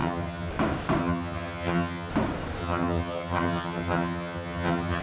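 Stylus tapping on the glass of an interactive touchscreen display during handwriting: sharp clicks at an uneven pace, about two a second.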